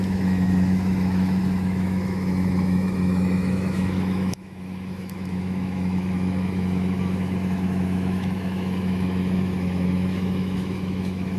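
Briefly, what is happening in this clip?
Kubota DC70 combine harvester's diesel engine running steadily as it works through the rice paddy, a constant low hum.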